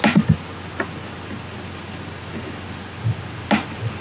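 Computer mouse clicks against low room hiss: a quick cluster of sharp clicks right at the start, a faint one about a second in, and a single distinct click near the end.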